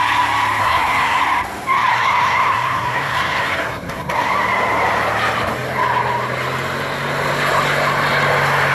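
Dodge Durango's V8 held at high revs while its tyres spin and squeal in a smoky burnout. The squeal breaks off briefly several times while the engine runs on steadily.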